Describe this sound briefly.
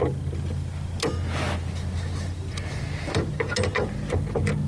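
Scattered metallic clicks and knocks of locking pliers and a wrench working the fuel filter's threaded fitting on the steel fuel line.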